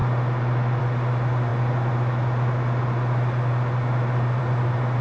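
Hot air rework station blowing steadily: an even rush of air with a low hum, heating the solder in a BGA reballing stencil to form new balls on the chip.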